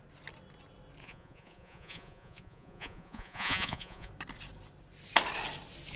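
A blister pack of Drontal Plus dog dewormer tablets and its cardboard box being handled, giving scattered small clicks and crackles. Two louder rustling bursts come about three and a half and five seconds in.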